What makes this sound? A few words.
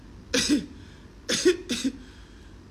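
laughter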